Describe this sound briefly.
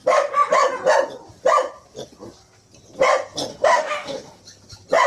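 Piglets calling restlessly: quick clusters of short, high-pitched grunts and squeals, broken by brief pauses.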